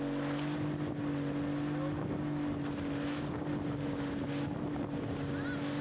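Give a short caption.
Speedboat engine running under power.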